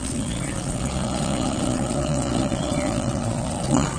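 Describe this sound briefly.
Water trickling steadily, with light sloshing from a hand moving through a shallow plastic tub of water plants.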